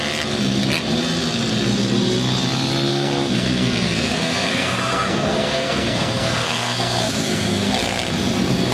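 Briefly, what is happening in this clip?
Several 150 cc pit bike engines racing together, each revving up and dropping back through the corners so that their overlapping pitches keep rising and falling.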